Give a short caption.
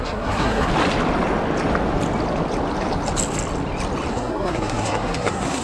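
Surf slapping and churning around a wading angler's legs.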